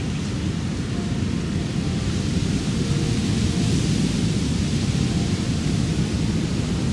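Ocean surf breaking on a rocky shore: a steady low rushing noise that swells as a bigger wave crashes about three and a half seconds in.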